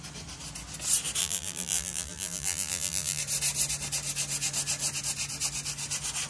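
Sandpaper rubbed by hand across the primed wooden top of a dresser in quick, even back-and-forth strokes, about four or five a second, picking up about half a second in. It is knocking down small bumps in the shellac-based primer coat.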